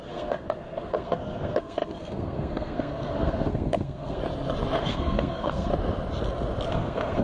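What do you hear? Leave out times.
Skateboard wheels rolling on a concrete sidewalk.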